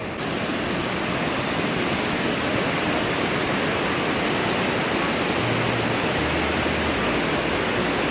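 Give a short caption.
Rushing river rapids.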